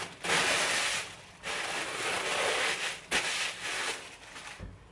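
Rustling and rubbing of baby clothes and their packaging being handled and gathered up, in several stretches of about a second each, with a short click partway through.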